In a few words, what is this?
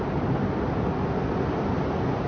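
subway train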